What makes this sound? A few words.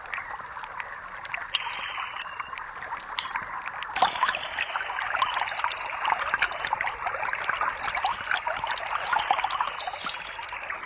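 water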